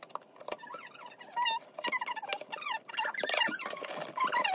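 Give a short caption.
Scissors cutting through the taped seam of a cardboard shipping box, with many small clicks and short high squeaks of blade and cardboard.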